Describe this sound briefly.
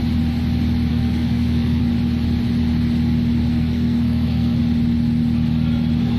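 Industrial microwave sterilization machine running: a loud, steady electrical and mechanical hum over a low rumble.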